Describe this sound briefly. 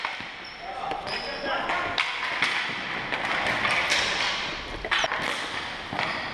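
Ball hockey play on a gym floor: sticks clacking and slapping the ball and the floor in a quick, irregular run of knocks, with sneaker scuffs and players' shouts echoing in the hall.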